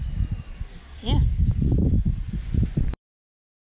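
Handling noise from a hand-held camera close to the microphone: low knocks and rubbing over a steady high hiss, with a brief voice sound just after a second in. The sound cuts off suddenly about three seconds in.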